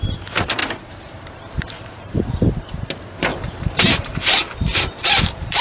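Makita cordless impact driver driving screws into a signboard in several short bursts in the second half. A few low knocks come before it.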